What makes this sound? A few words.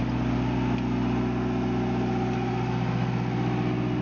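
diesel generator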